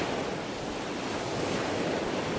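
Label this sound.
ocean waves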